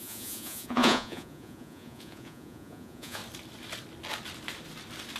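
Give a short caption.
Unboxing sounds from a MacBook Pro's cardboard box and packaging.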